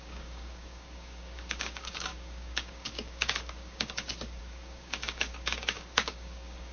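Computer keyboard typing: irregular runs of quick keystrokes, starting about one and a half seconds in and stopping shortly before the end, over a steady low hum.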